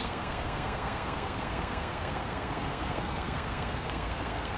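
Steady rain: an even hiss of falling rain with a few faint ticks of single drops.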